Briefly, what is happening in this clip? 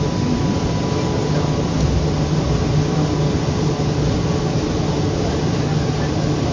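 Cabin noise of an airport people-mover train in motion: a steady rumble with a low hum and a faint, steady high-pitched tone.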